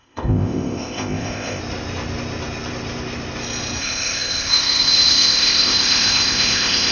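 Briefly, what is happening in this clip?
A brief rub and knock of a plywood board being handled.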